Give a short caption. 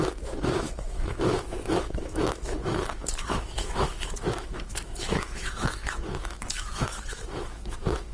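Close-miked biting and chewing of refrozen ice chunks coated in matcha powder: a steady run of crunching and crackling as the ice breaks between the teeth.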